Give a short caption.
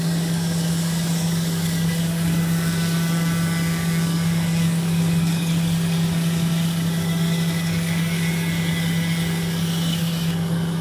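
CNC router running while cutting a fibreglass-skinned foam composite panel: a steady machine hum.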